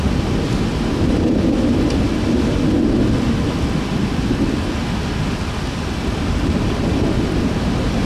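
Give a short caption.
Thunderstorm: deep rolls of thunder swell and fade several times over the steady hiss of heavy rain.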